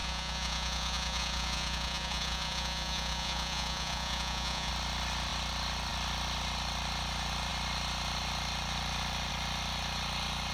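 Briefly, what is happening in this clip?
Husqvarna 545D walk-behind tiller's engine running steadily under load as its rotating tines dig into hard, compacted red soil.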